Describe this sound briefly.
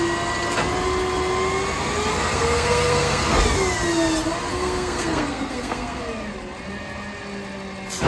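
A natural-gas roll-off truck engine idles.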